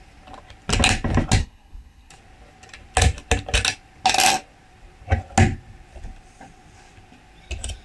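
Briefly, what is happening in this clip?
Lever pick and tension wrench working inside a brass Old English Squire 770 four-lever padlock, giving scattered small metallic clicks as the levers are set.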